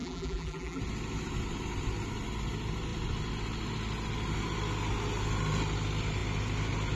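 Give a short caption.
Kubota tractor's diesel engine running steadily as it pulls a rotavator through wet paddy mud.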